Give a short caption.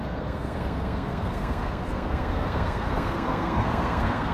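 Steady outdoor street ambience dominated by road traffic noise, an even rumble and hiss with no distinct single event.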